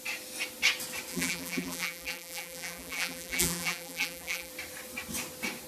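Small dog panting faintly in quick short breaths, with a soft knock about three and a half seconds in.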